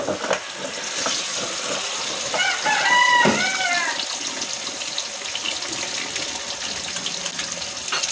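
Eggs frying in oil in a pan, a steady sizzling hiss. A rooster crows once about two and a half seconds in, a call of about a second and a half.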